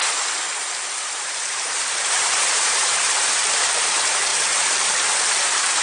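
Steady rushing of water flowing down a small ditch, an even wash of noise that eases slightly about half a second in and then holds steady.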